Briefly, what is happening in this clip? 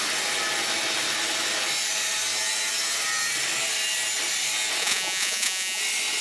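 Angle grinder running steadily under load, its disc cutting into metal and throwing sparks.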